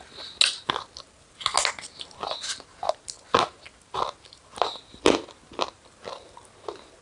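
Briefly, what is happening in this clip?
A person biting into and chewing a hard, ice-cream-coated treat: irregular sharp crunches with chewing between them.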